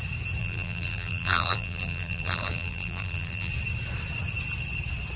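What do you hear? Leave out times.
Steady high-pitched drone of forest insects, several constant tones, over a low steady rumble.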